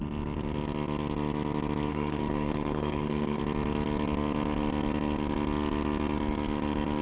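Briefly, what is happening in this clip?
Honda Ruckus scooter's engine running at steady cruising revs at road speed, with wind rushing over the microphone.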